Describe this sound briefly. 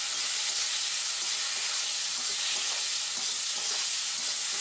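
Potato pieces and spice paste frying in oil in a metal kadai, sizzling steadily as a metal spatula stirs and scrapes them around the pan.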